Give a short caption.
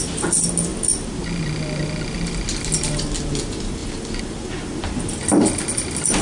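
A Bengal cat and a chihuahua play-fighting.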